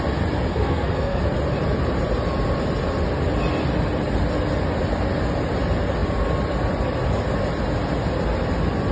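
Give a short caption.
Arioli UNIWASH continuous open-width washing machine running, with fabric passing over its rollers: a steady, even mechanical noise with a deep rumble.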